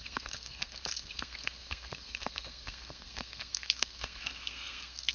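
A person chewing a mouthful of caramel turtle trifle close to the microphone, with many quick, irregular wet clicks and smacks of the mouth.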